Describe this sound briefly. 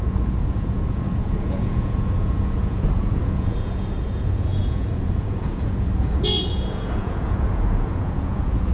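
City street traffic: a steady low rumble of car engines and road noise.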